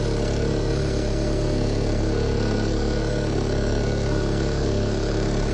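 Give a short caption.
Mokai jet-propelled kayak's engine running at a steady, unchanging throttle while under way at speed, with water hissing and spraying off the hull.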